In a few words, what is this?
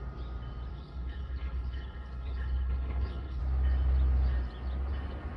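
commuter train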